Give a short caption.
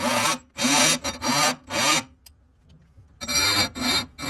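Die grinder notching the metal dash mount: one longer pass.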